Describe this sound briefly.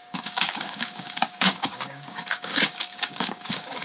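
Packing tape on a cardboard shipping box being slit and the flaps worked loose: irregular sharp snaps and crackles of tape and cardboard.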